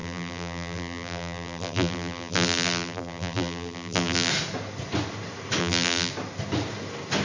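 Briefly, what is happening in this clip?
Lara Pack Junior film-wrapping machine running with a steady low hum.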